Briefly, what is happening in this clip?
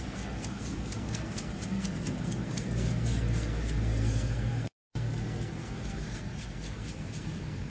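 Makeup brushes stroking across skin, a run of soft, quick scratchy strokes, over a steady low hum.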